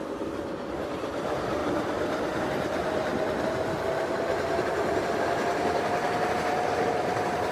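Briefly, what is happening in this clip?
Subway train heard from inside the car.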